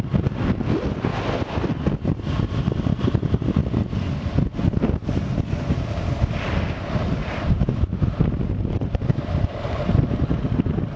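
Wind buffeting a motorcycle-mounted camera's microphone at about 35 mph. The motorcycle's engine and tyre noise run underneath.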